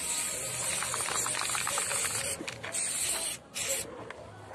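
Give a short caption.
Aerosol spray paint can spraying in long hissing strokes, with several short breaks where the nozzle is released between strokes.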